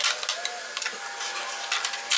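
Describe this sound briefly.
Irregular sharp clicks and taps of thin plastic sheets being handled and cut with a snap-off utility knife drawn along a steel rule.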